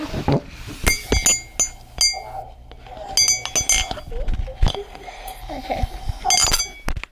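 Ceramic mug struck by a hard object: a series of sharp clinks, each ringing briefly, in uneven groups, with a quick flurry of clinks near the end.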